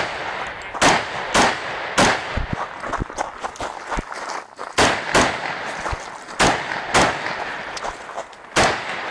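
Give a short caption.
Semi-automatic rifle fire during a practical shooting stage run.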